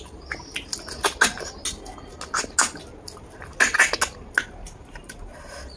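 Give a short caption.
Eating cooked snails.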